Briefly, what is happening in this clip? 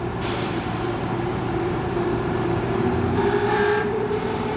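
KTX-I high-speed electric train's power car starting to move off slowly: a steady electric whine that climbs slightly in pitch, over a low steady hum.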